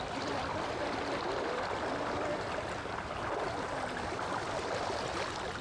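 Several people wading through a shallow river, the water swishing and splashing steadily around their legs.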